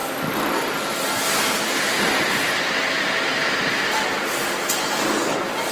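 Steady mechanical hum and hiss from a laser welding machine with a rotating stage as it welds a stainless steel cup, swelling slightly in the first half, with a single click about four and a half seconds in.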